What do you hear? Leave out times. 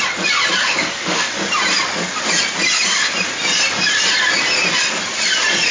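Steam locomotive hauling coaches past, its exhaust beating in short chuffs that grow louder as it comes closer.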